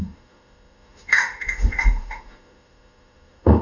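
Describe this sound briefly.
Handling noises as decor items are set down and moved about on a wooden TV stand.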